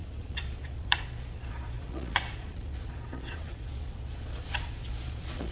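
Metal chopsticks clicking against a stainless-steel bowl as food is stirred and mixed: a few sharp clicks, the loudest about one and two seconds in, over a steady low hum.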